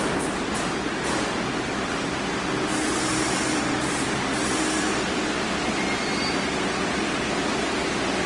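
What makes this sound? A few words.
subway train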